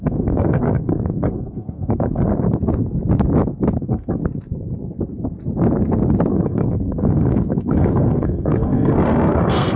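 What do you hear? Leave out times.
Wind blowing across the microphone in loud, uneven gusts.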